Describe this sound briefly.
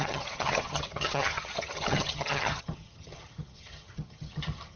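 Raw chicken wings kneaded by gloved hands with spices in a large metal bowl.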